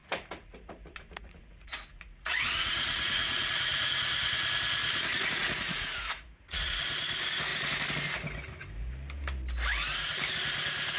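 1969–70 Honda Z50's 49 cc four-stroke single firing on starting fluid after years of sitting. It runs with a high rising whine in three loud bursts of a few seconds each, with short drops between them, a sign that the engine will run.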